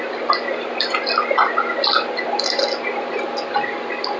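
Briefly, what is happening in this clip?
Close-up chewing of fried shrimp: scattered short wet mouth clicks and smacks.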